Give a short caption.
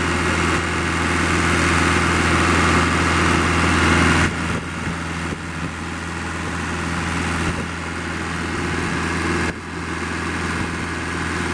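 Kubota V1505 four-cylinder diesel engine running steadily.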